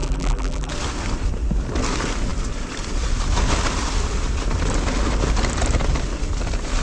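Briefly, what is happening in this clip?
Wind buffeting the microphone over the rolling noise of an e-mountain bike's tyres on a leaf-covered dirt trail, with frequent short knocks and rattles from the bike over the bumps.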